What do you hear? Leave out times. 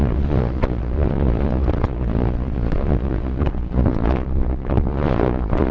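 Wind buffeting the action camera's microphone as a mountain bike descends a dry dirt and loose-rock trail at speed, under frequent knocks and rattles from the bike and tyres over the rough ground.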